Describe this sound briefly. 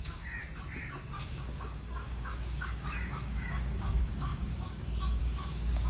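Domestic chickens clucking: a string of short calls.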